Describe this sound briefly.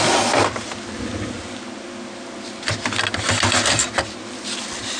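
Clicks and short bursts of rattling and rubbing from the opened mechanism of an Epson Artisan 50 inkjet printer as its parts are handled.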